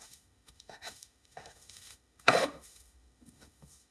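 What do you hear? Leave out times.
Kitchen knife slicing lengthwise through a soft rolled yeast-dough log with nut filling, its blade tapping and scraping on a wooden worktop in short, irregular knocks.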